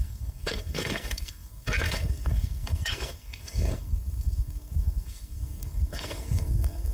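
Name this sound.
pickaxe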